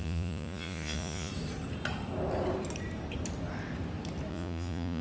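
Metal spoons clinking and scraping against ceramic bowls and a plate as people eat, in scattered short clicks over a steady low background hum.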